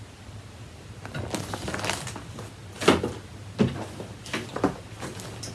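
Crinkling and rustling of paper and packaging as a cross-stitch chart and fabric project bag are handled on a table: a string of irregular crinkles starting about a second in.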